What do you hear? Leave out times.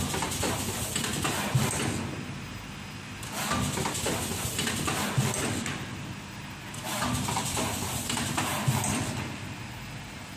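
Semi-automatic rigid box folding machine cycling.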